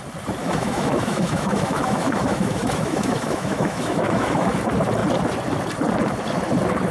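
Wind buffeting the microphone over the running noise of a small river boat on the water, with a sharp click under half a second in.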